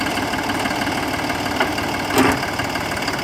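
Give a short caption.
Force Motors Sanman 5000 tractor's Mercedes-Benz-derived diesel engine, freshly started and idling steadily.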